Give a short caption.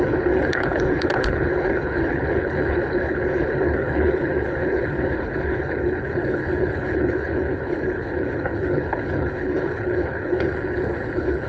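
Bicycle riding along a paved road: wind on the camera microphone and tyre and road noise.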